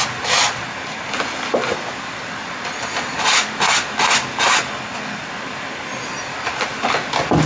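Short scratching and scraping sounds from a cat's paws moving on a plastic toilet seat, with a run of four quick strokes about three seconds in, then a dull thump near the end as it jumps down off the toilet.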